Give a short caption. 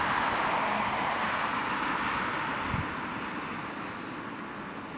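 Car passing by on an asphalt road.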